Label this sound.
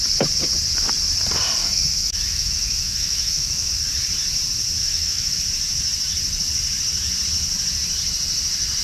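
insects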